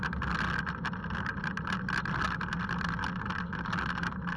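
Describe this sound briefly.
Steady wind and tyre noise on a handcycle-mounted camera while riding along a tarmac road, with a scatter of small clicks and rattles.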